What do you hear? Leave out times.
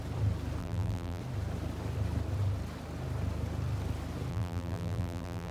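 A motorboat running at a steady speed as it tows a raft, with water churning and wind on the microphone giving a steady low rumble.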